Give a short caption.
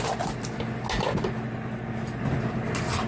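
Cucumbers being sliced into thick rounds on a plastic V-blade mandoline with a hand guard: rapid clicking and clacking strokes in bursts with short pauses. A steady low hum from a food dehydrator runs underneath.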